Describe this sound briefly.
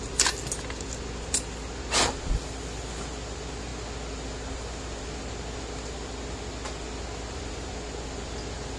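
Steady low workshop hum.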